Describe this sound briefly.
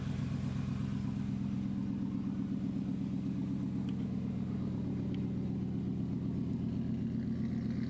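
Chevrolet Silverado pickup's engine idling steadily, heard close to its dual exhaust tips.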